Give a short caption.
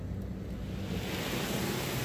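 High-pressure water spray from a PDQ LaserWash G5 touchless car-wash arm drumming on the car, heard from inside, over a steady low hum.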